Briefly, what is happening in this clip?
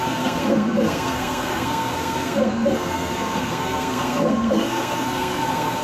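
Wide-format inkjet printer running, its print-head carriage shuttling back and forth across the sheet.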